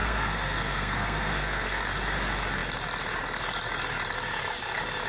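Homemade air-raid-siren rotor cut from a soda can, spun by a 12-volt DC printer motor without its stator: a steady whirring rush of air over a low motor hum that starts suddenly. A light rattling ticks through the middle, and the sound eases down near the end.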